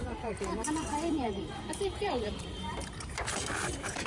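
Voices talking throughout, with a burst of rustling and knocks near the end as the phone is handled.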